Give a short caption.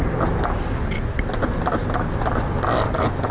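A Colin trigger spray bottle filled with soapy water, pumped again and again: a quick, irregular run of short sharp squirts.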